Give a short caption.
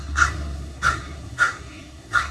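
Crows cawing.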